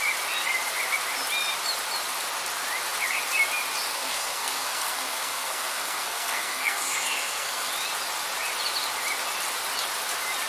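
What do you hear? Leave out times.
Steady rain falling, with short bird chirps scattered over it now and then.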